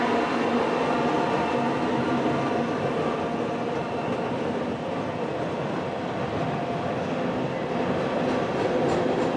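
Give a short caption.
Empty coal hopper train rolling across a steel trestle.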